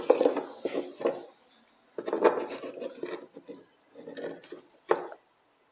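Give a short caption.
Small hard plastic objects are handled on a bench: a smartphone battery and multimeter test leads being picked up and moved, making bursts of light clatter and scraping.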